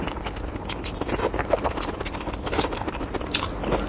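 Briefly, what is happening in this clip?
Close-miked eating: chewing a mouthful of hand-mixed rice, with irregular soft crunches and small clicks as fingers pick apart fried fish on the plate.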